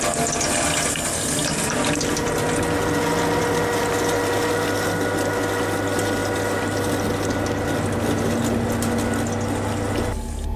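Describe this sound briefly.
Water running from a tap into a metal sink and splashing down the drain.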